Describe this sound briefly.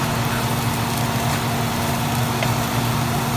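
Salmon and sliced onions frying in a pan, a steady sizzle over a constant low hum, with a few light knocks of a wooden spoon against the pan.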